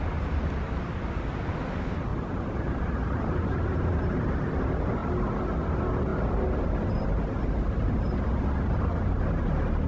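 City street traffic noise with a steady low rumble. The higher hiss drops away about one and a half seconds in.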